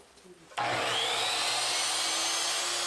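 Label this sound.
miter saw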